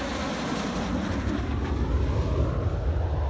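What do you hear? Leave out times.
Eurofighter Typhoon fighter jet with two turbofan engines flying low overhead. The loud jet noise builds as it approaches.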